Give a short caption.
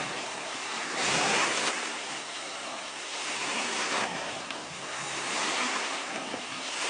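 Shallow creek water rushing and splashing as brown bear cubs wade and lunge through it after salmon.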